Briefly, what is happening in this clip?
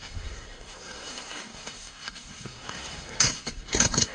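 A thin blue digging bar scraping and knocking against rock and stony soil as it is prodded into a crevice.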